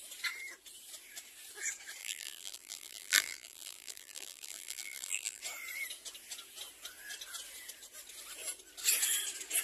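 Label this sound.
cormorant chick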